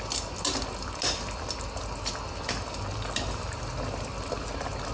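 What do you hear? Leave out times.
Tomato and beef-stock braising sauce simmering in a heavy pot, bubbling softly, with scattered clicks and pops as metal tongs work the osso buco in the pot.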